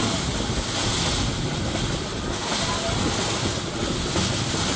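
Pedal-powered rail bike's steel wheels rolling along the track: a steady rumble and rattle, with wind buffeting the microphone.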